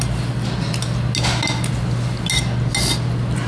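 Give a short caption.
Metal spoon clinking against a small stainless-steel bowl while eating: about six separate clinks, each with a short ring.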